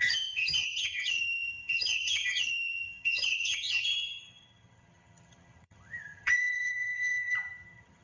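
Black-collared starling calling: a run of loud, harsh chattering notes for about four seconds, then two long, steady whistles, each led in by a short rising note and ending in a quick downward slur.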